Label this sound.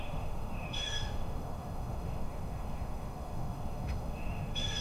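turkey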